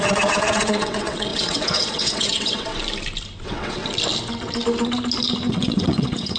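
Contemporary piece for low flute and drum kit in a sparse, noisy passage: a flurry of clicks at the start, then hissing, splashy air and rattle textures, with a low note held briefly after about five seconds.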